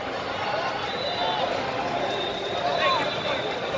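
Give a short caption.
Arena crowd noise: many overlapping voices chattering and calling out in a large hall.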